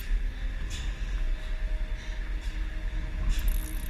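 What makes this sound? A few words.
fishing reel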